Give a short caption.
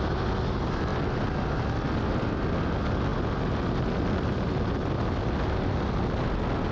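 Yamaha R15 V3's 155 cc single-cylinder engine revving hard under full-throttle acceleration.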